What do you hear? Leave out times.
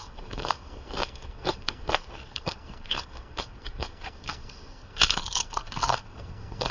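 Close-miked crunching of fried chicken-skin chicharon being bitten and chewed.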